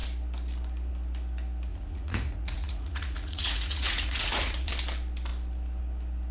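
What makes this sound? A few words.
card pack wrapper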